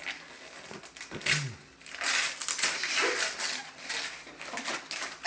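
Wrapping paper and tissue paper rustling and crinkling as a small wrapped gift box is handled, torn open and its paper pulled out, with a brief thump about one and a half seconds in.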